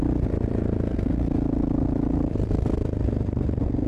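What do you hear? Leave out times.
Honda XR650L's air-cooled single-cylinder four-stroke engine running while the bike is ridden, its note coming and going in stretches over a steady low rumble.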